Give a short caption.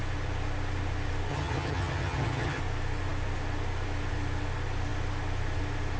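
Steady low machine hum with a faint steady tone above it and an even hiss, unchanging throughout.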